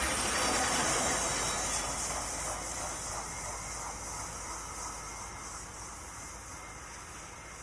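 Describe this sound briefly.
Freight train rolling by and receding.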